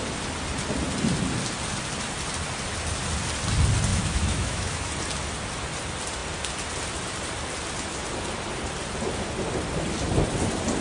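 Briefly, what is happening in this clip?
Steady rain with thunder.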